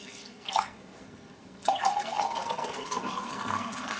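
Liquid pouring into a ceramic mug. It is faint at first, then a steady, louder pour starts about one and a half seconds in.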